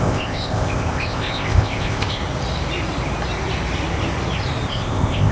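Birds chirping, many short faint calls scattered throughout, over a steady low hum.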